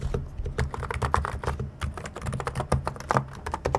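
Typing on a Hansung GK896B capacitive keyboard with light 35 g switches and PBT keycaps: a fast, continuous run of keystrokes, several a second.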